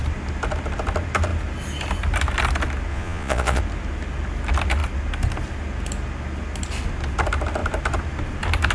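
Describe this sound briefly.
Typing on a computer keyboard: irregular keystrokes, some in quick clusters, over a steady low hum.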